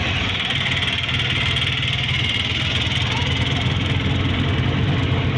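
Auto-rickshaw engine running steadily as it drives, heard from inside the open cabin: a steady low throb under a wash of road and traffic noise.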